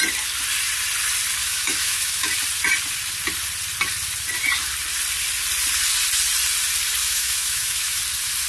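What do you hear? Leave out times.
Chopped tomatoes, onion and curry leaves sizzling steadily in hot oil in a frying pan, the tempering for an aubergine bharit being fried.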